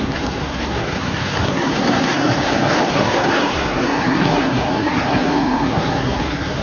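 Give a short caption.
Wind on the microphone in gusts over water, with the faint, steady whine of a small RC hydrofoil boat's electric outrunner motor running out on the water.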